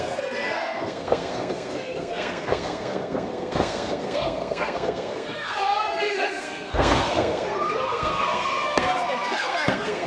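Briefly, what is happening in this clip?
Thuds and slams of wrestlers hitting a wrestling ring's mat.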